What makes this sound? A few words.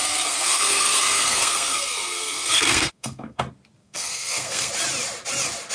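cordless drill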